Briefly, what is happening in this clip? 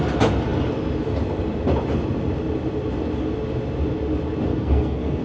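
KiHa 120 diesel railcar running up a mountain grade, its engine and wheels on the rails heard from inside the car. The engine note rises slowly under load.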